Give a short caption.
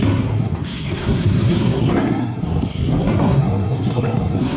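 Motorcycle brake-cable wire melting, cutting and end-forming machine running.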